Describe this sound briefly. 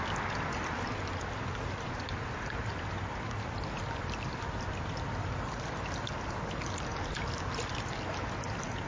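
River water lapping and splashing at the bank, over the low, steady engine drone of a passing motor cargo barge.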